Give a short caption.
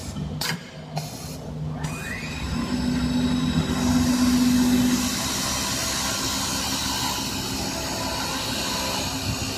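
CNC wood lathe with automatic feeding.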